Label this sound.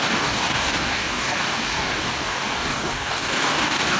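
waves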